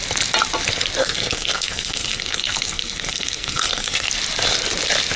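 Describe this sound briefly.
A person eating close to the microphone: wet chewing and crunching, with many short irregular mouth clicks and smacks.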